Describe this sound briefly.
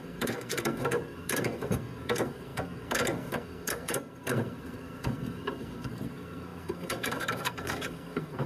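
Wrench taking out the two bolts of a stock cowl vent handle: rapid, irregular metallic clicks and clinks of tool on bolts and parts.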